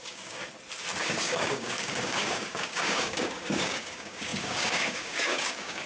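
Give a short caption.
Plastic wrapping crinkling and rustling in irregular bursts as an outboard motor is gripped and shifted in its cardboard box and foam packing.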